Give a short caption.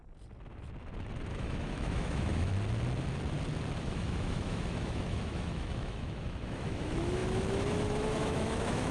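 Onboard sound of a radio-controlled model plane's motor and propeller in flight, a steady drone with wind rush.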